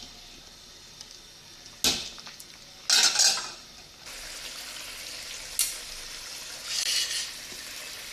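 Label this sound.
cooking pot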